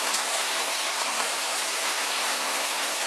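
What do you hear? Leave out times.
Soft rain falling steadily: an even hiss with scattered faint drop ticks.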